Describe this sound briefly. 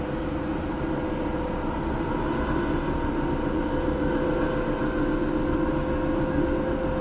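EN57 electric multiple unit's motor car running at speed, heard from inside the passenger compartment: a steady whine of traction motors and gearing.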